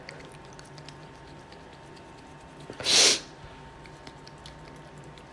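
A woman sneezes once, about two and a half seconds in: a single short, loud, breathy burst.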